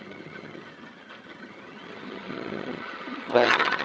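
Renault Clio R3C rally car's four-cylinder engine idling, heard from inside the cabin while the car waits at a stage start, the sound swelling gradually in the second half. A voice says "dai" near the end.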